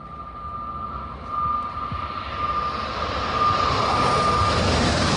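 Amtrak Acela Express high-speed trainset approaching and passing through the station: a rush of wheel and air noise that grows steadily louder and peaks near the end as the power car goes by, over a steady high whine.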